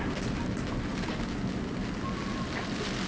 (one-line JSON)
{"title": "workum, het zool: marina, berth h - the city, the country & me: marina, aboard a sailing yacht", "date": "2009-07-18 13:32:00", "description": "wind flaps the tarp\nthe city, the country & me: july 18, 2009", "latitude": "52.97", "longitude": "5.42", "altitude": "1", "timezone": "Europe/Berlin"}